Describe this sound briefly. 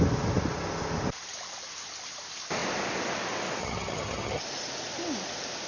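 Outdoor ambient noise.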